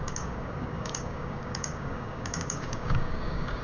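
Typing on a computer keyboard: a few separate keystrokes, then a quick run of several, as a stock name is entered into a website's search box.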